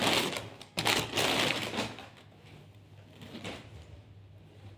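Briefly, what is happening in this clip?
Plastic packaging crinkling and rustling in irregular bursts as a dress is pulled out of its plastic mailer bag and clear plastic wrap, with a few sharp crackles.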